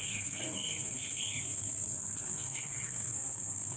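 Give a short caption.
Steady, high-pitched insect chorus, with short bird chirps over it.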